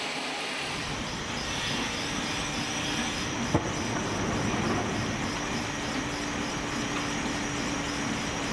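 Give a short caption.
Steam-powered circular sawmill running and sawing a log.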